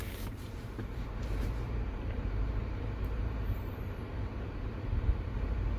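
Electric nail drill with a sanding band grinding along an acrylic nail tip to shape it: a steady, even grinding sound.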